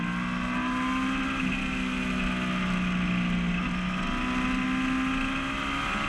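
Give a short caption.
Yamaha R6 5EB's 600 cc inline-four engine, heard from the bike itself, revving hard.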